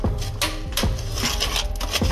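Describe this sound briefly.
Hand tools scraping and crunching with many irregular sharp knocks and clicks.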